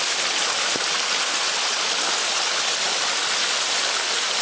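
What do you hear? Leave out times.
Small waterfall: thin streams of water spilling down a rock face and splashing, a steady, even rush.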